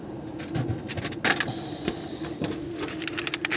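Vending machine humming steadily while its pickup-bin flap and a clear plastic food tray click and rattle: one sharp clack about halfway, then a quick run of clicks near the end as the tray is pulled out through the flap.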